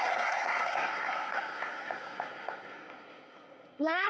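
Audience applause dying away, thinning out to a few scattered single claps before it fades out.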